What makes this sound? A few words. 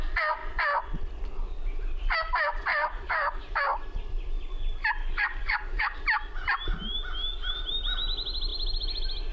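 wild turkey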